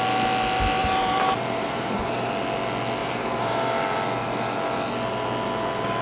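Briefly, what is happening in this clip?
Electric pet grooming clippers running while shaving a Persian cat's coat.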